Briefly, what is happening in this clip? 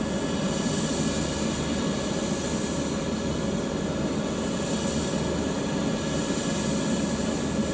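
Eurocopter EC135 (Airbus H135) helicopter running on the ground, a steady turbine whine over rotor noise.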